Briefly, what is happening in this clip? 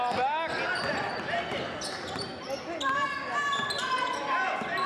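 A basketball bouncing and being dribbled on a hardwood gym court, with players' and spectators' voices calling out throughout.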